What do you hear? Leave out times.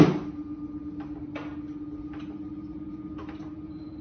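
Air fryer with a steady hum and a rushing hiss.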